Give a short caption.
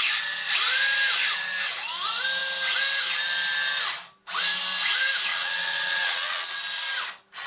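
Small high-speed 12 V electric motors and metal gearboxes of a Huina 580 metal RC excavator whining as the boom, arm and bucket are driven.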